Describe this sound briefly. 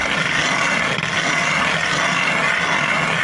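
Hand ice auger boring through ice: a steady scraping and grinding of the blades cutting.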